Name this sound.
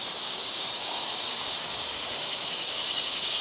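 insects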